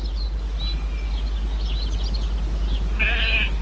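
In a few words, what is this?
sheep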